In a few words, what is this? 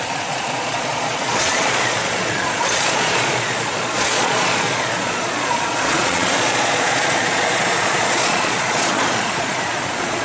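car engine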